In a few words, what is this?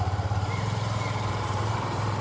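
motor vehicle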